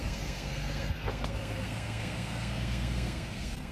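A vehicle's engine and tyres on a wet road, heard from inside the cabin: a steady low drone with a couple of light clicks a little over a second in.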